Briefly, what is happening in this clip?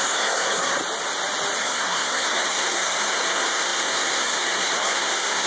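Waterfall pouring over rock in a canyon: a steady, even rush of water.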